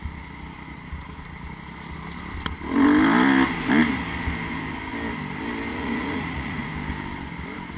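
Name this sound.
dirt bike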